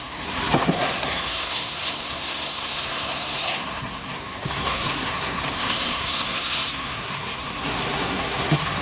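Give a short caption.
Homemade sawmill bandsaw running under a steady machine hum while ripping a teak plank lengthwise, the high hiss of the cut dropping out briefly a few times.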